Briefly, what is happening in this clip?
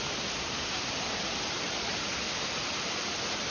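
Steady, loud rush of a large waterfall pouring down over rocks.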